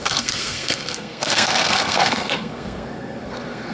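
Trading cards being handled on a table: a few light clicks and taps as cards are set down, then a rustle of cards sliding against each other for about a second, starting about one and a half seconds in.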